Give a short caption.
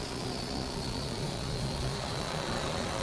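Modified Ford engine under load on a chassis dynamometer during a power run.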